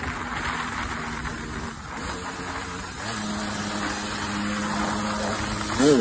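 KTM two-stroke dirt bike engine running, holding a steady note, then revving quickly up and back down near the end, the loudest moment.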